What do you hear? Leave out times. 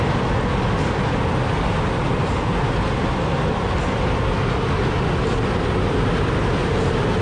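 Loud, steady roar of water rushing out of a dam's opened outlet channel.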